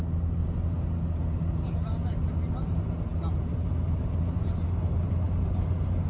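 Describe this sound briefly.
Steady low engine and road drone heard from inside a moving vehicle travelling at an even speed.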